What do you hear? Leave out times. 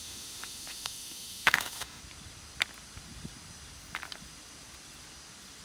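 Stones clicking now and then as they are picked up by hand from rocky ground, over a steady high insect drone.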